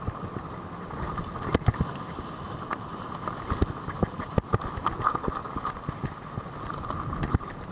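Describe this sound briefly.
Commencal Meta HT CrMo steel hardtail mountain bike rolling over a stony dirt track: tyre noise with frequent sharp knocks and rattles from the bike as it hits stones.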